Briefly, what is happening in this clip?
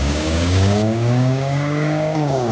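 Ford Fiesta 1.0 with a modified intake and exhaust, revving hard as it pulls through the gears.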